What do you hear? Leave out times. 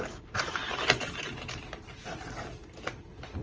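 Fabric rustling and scattered small plastic clicks as a clipped-together backpack is handled and its sewing clips are adjusted along the edge. Quiet, in uneven patches, with a few sharp clicks.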